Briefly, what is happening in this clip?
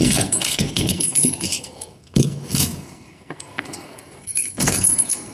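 Steel internal parts of a GM G80 locking differential clinking, rattling and scraping as the carrier is emptied by hand and the parts are set down on the bench.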